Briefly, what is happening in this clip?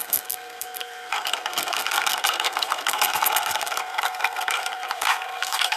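Socket ratchet clicking in short runs as a nut on the cable end fitting is tightened to tension the cylinder's cable, with a few sharper metal clinks of the tools.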